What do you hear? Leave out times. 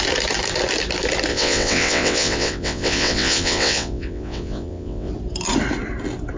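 Plastic candy wrapper of a bag of peanut M&M's being torn open and crinkled by hand.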